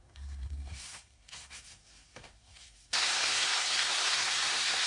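Hot oil sizzling steadily as a whole pig's head deep-fries in a wok. It starts suddenly about three seconds in, after a few seconds of faint low hum with a few soft ticks.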